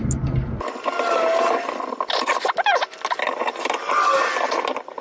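Handling noise from parts of a small refractor telescope being fitted together by hand: two sharp, high clicks right at the start, then scattered small clicks, scrapes and rubbing of plastic and metal parts, with a brief squeak about halfway through.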